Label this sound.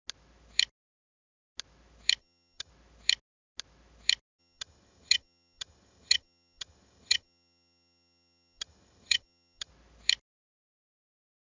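computer mouse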